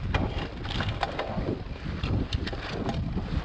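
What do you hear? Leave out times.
Mountain bike rolling fast over a trail of fallen leaves and dirt: wind buffeting the microphone, with the tyres crunching and crackling over the leaves and the bike rattling over bumps.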